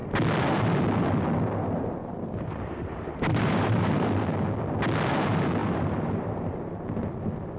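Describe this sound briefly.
Self-propelled 155 mm guns firing: about six heavy blasts, each a sharp report trailing off in a long rumble.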